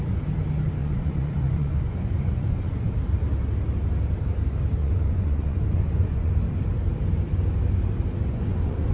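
A steady low rumble, such as nearby vehicle traffic or an engine running.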